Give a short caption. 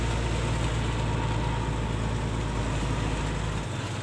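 Truck's diesel engine running steadily under way, heard from inside the cab with road and cab noise.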